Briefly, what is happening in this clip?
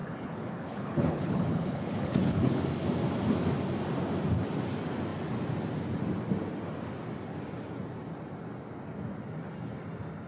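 Pacific Ocean surf breaking on a sandy beach: a wave crashes and its foam washes up the shore in a steady rushing noise.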